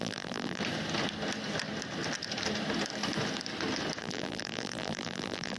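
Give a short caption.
Steady rain falling during a thunderstorm, with many individual drops tapping sharply on a surface close by.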